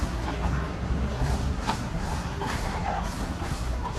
Parents waiting for students after class, Sony PCM D50
苓雅區 (Lingya), 高雄市 (Kaohsiung City), 中華民國, 5 April 2012